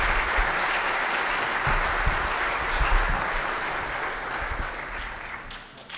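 Audience applauding, steady at first and then gradually dying away over the last couple of seconds.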